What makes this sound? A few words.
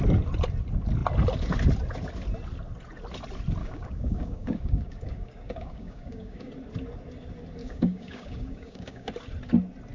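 boat ambience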